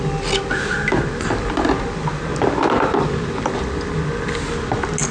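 Hand moving a floating fishing knife about in a plastic tub of water: small splashes and light clicks and knocks of the knife against the plastic, loudest in a quick cluster about halfway through.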